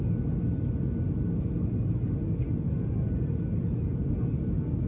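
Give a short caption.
Steady low rumble of cabin noise inside a Boeing 737-800 in flight: its CFM56-7B turbofan engines and the airflow over the fuselage.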